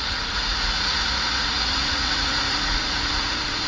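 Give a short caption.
Briggs & Stratton LO206 single-cylinder four-stroke kart engine running at race speed, its pitch rising and falling as the kart slows for corners and accelerates out of them.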